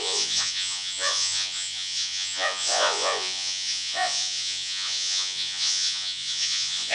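An animal whining in short wavering cries, a few times, over a steady high chorus of night insects.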